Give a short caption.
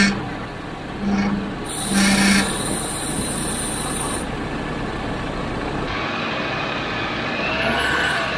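Jeep Wrangler crawling along a rocky dirt trail, its engine and drivetrain running steadily under tyre noise.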